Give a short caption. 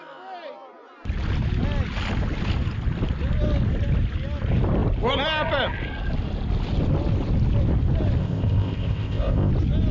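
Wind buffeting the microphone of a camera on a kayak on open water.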